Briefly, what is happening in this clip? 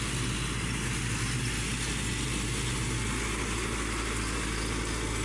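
Massey Ferguson 385 tractor's diesel engine running steadily under load as it pulls a cutter through straw stubble.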